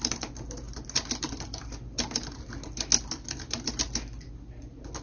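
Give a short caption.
Typing on a laptop keyboard: quick runs of key clicks broken by short pauses, over a steady low hum.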